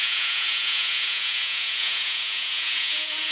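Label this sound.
compressed air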